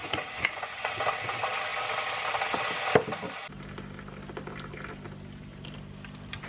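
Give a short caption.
Making a cup of tea.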